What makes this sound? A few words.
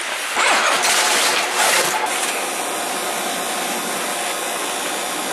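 fabric bag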